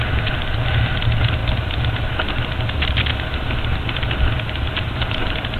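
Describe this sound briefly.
Motorcycle riding down a rough gravel track: a low, steady engine hum with frequent small clicks and rattles from stones and the bike over the bumps.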